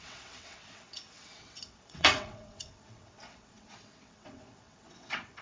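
Light clicks and clinks of small metal crib-assembly hardware (a bolt and Allen key) being handled at a crib leg, with one louder knock and a short metallic ring about two seconds in.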